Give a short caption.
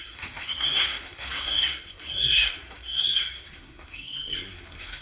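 Young chicks peeping.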